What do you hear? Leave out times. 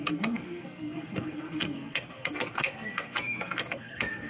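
Irregular metal clicks and taps from hands and tools working on a motorcycle muffler's mounting, over a low background murmur of voices, with a few short high chirps.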